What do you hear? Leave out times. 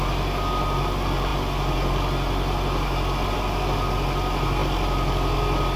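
Valtra N91 tractor's diesel engine running steadily under load while pulling a plough, heard from inside the cab as an even, unbroken drone.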